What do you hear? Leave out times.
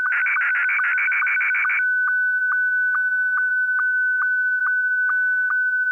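Slow-scan television (SSTV) image transmission audio from MMSSTV.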